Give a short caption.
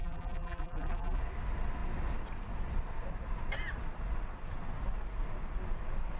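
Car driving on a wet highway in rain, heard from inside the cabin: a steady low rumble of engine and road with a hiss of tyres on water.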